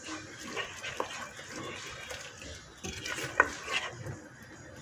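A spoon stirring and scraping through a thick sauce in a stainless steel pot, with a few sharp knocks of the spoon against the pot, the loudest about three and a half seconds in.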